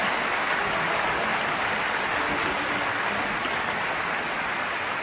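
Large crowd applauding steadily, easing off slightly.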